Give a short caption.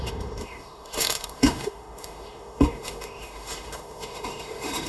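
Concrete cinder blocks knocking and scraping against each other as they are shifted and set in place.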